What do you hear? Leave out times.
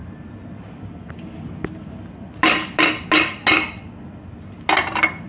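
Handling noise from the metal-bodied Ebmpapst 6318/19HP fan.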